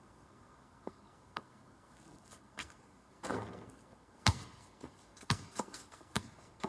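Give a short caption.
Basketball bouncing on pavement.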